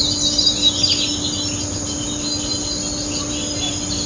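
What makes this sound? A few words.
songbird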